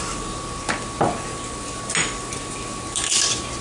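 Light clicks and knocks of small spice jars and a shaker being handled and set down on a kitchen counter: a few separate taps, then a quick cluster near the end, over a faint steady high tone.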